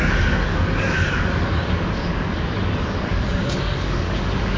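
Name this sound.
crow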